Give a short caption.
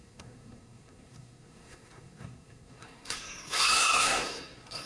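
DeWalt cordless drill with a countersink bit boring a pilot hole through the wooden boat stem into the plywood strongback.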